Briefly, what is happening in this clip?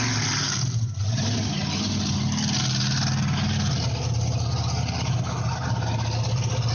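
Monster truck engine running loud and steady.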